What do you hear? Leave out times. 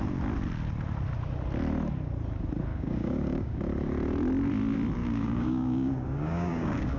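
Honda motocross bike's engine under hard riding, revving up and backing off over and over, its pitch climbing and dropping as the rider works the throttle and shifts.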